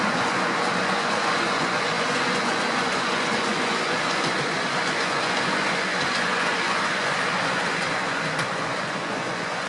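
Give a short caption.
Model trains running on a layout: a steady rolling noise of wheels on the track with a faint high motor whine.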